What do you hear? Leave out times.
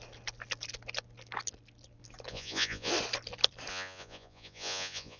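Close-miked eating sounds of a person biting and chewing lobster meat: steady chewing with many short, quick clicks and crunches, some louder than others.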